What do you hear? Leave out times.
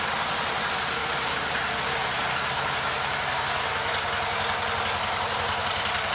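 2014 Harley-Davidson Softail Deluxe's air-cooled V-twin running steadily at idle.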